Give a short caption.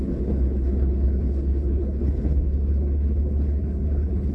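Car driving steadily along a paved road: a constant low rumble of engine and road noise, with an engine hum that wavers a little in pitch.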